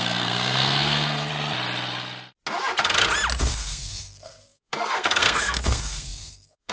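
Tractor engine sound, rising in pitch for about two seconds, then three short revving bursts about two seconds apart. Each burst starts suddenly and cuts off abruptly, like a repeated clip.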